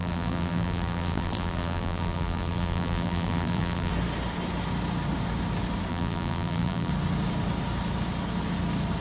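Car engine idling steadily with a low, even hum, heard from inside the cabin.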